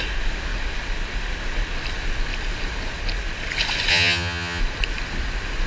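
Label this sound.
river water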